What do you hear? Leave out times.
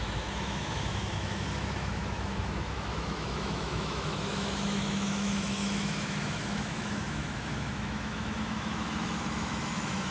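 Fire trucks driving past one after another in a slow procession, their diesel engines running with a steady low drone over tyre noise.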